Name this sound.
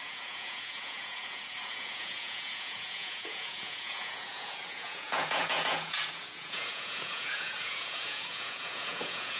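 hiss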